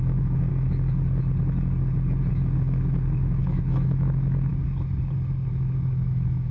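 Wakeboard tow boat's engine running steadily at towing speed, a loud constant drone that drops slightly about four and a half seconds in.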